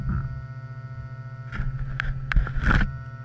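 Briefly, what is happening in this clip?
Axial RC truck heard from its onboard camera as it drives through snow. The motor whine rises and falls with the throttle over a heavy low rumble from the chassis and snow hitting the camera.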